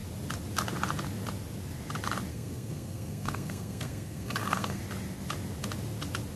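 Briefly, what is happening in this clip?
Plastic Rubik's Cube layers being twisted by hand: faint, irregular clicks and clacks, some in quick clusters of two or three.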